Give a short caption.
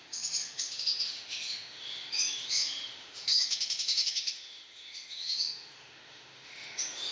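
A cage full of lovebirds chattering: a dense run of shrill chirps and squeaks coming in bursts with short lulls between.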